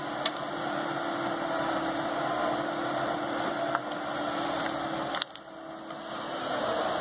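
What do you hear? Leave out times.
Kobelco 135 hydraulic excavator's diesel engine running steadily under load as it digs and swings its bucket of dirt, with a few short knocks along the way.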